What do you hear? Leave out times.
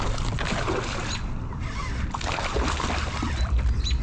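A bird chirps a few times over calm water.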